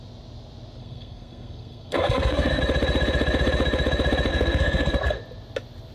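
Electric starter cranking a Johnson 40 hp two-stroke outboard with its spark plugs out, a fast even chug with a steady whine, for about three seconds. The engine turns over without firing while a compression gauge takes its reading. A single sharp click follows just after the cranking stops.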